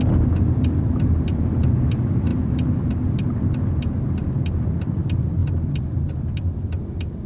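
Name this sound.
car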